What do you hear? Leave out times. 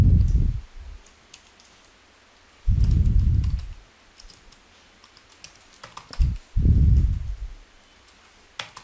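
Computer keyboard typing: scattered light keystroke clicks as a line of code is typed.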